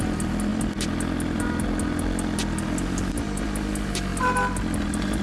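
Motorcycle engine running loud and steady, a deep rumble that holds without a clear rev.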